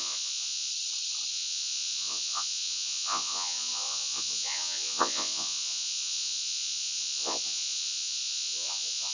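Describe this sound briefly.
Hard stone slabs knocking and clinking against each other as they are pried apart and shifted by hand, about a dozen sharp knocks spread irregularly over a steady high hiss.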